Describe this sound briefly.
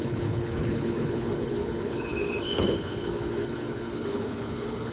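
Hydraulic power unit of a metal baler running: the electric motor and hydraulic pump give a steady hum with a few held tones.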